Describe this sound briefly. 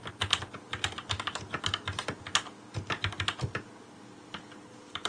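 Typing on a Cherry G81-1800 keyboard retrofitted with lubed Gateron Yellow linear switches on a stainless steel plate: fast, continuous keystrokes with a few brief pauses.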